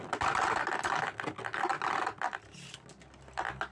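Two Beyblade Burst tops, Spriggan Requiem and Revive Phoenix, spinning and clashing in a plastic stadium. They make a rapid, clicky clatter of hits that comes in bursts, with a quieter spell between the last two bursts.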